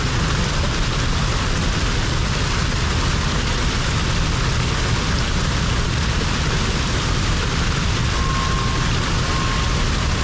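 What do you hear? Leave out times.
Small rock waterfall splashing steadily into a shallow pool: an even, unbroken rushing noise with a low rumble beneath it.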